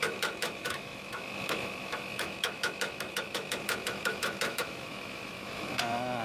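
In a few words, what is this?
pliers tapping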